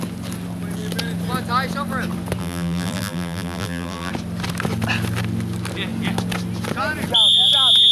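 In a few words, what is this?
whistle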